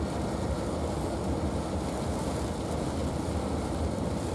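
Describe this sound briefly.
Steady low rumble of road and engine noise inside a car's cabin while driving through heavy rain, with an even hiss of rain on the glass and body.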